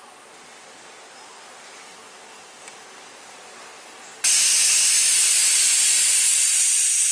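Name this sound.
robot arm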